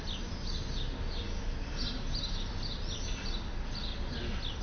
Via Leone Amici, Serra De Conti AN, Italia - vicolo cieco con gatto
Scendendo le scale di un vicolo cieco, passando sotto un porticato semi-chiuso che finisce in una piccola piazza dove ad aspettare c'è un gatto.
(Binaural: Dpa4060 into Shure FP24 into Sony PCM-D100)